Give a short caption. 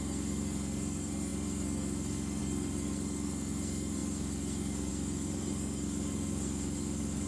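Samsung front-loading washing machine spinning its drum at 1350 RPM, a steady, loud hum of several tones with a fast regular pulse underneath.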